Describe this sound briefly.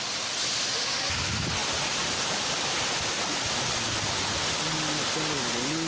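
Rushing water of a rocky forest stream and waterfall, a steady splashing rush.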